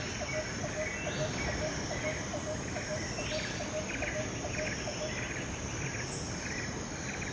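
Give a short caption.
Stream water rushing steadily over rocks.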